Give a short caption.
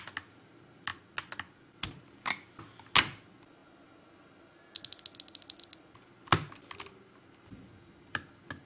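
Keys of a CoolKiller CK98 gasket-mounted mechanical keyboard being pressed.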